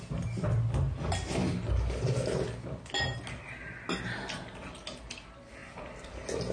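Metal spoons clinking and scraping against ceramic soup bowls as two people eat, with a few sharp clinks a little past the middle.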